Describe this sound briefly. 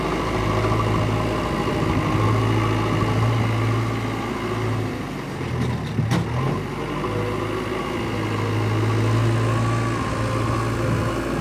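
Diesel engine of a JCB 3DX backhoe loader running steadily as it works its front loader bucket in loose earth.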